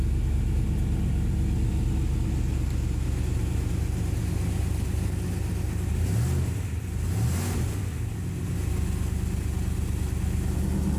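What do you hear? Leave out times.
Car engine running through an exhaust fitted with a 4-inch cutout, idling steadily.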